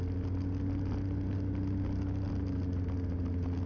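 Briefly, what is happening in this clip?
Engine of the vehicle carrying the camera, running steadily at a constant pitch as it drives along a snow-covered road.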